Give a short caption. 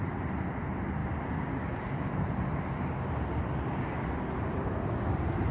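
Steady hum of outdoor road traffic.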